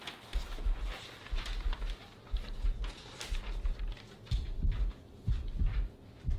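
Pencils scratching on exam papers and pages rustling and turning, with scattered small taps and a low thud repeating about once a second.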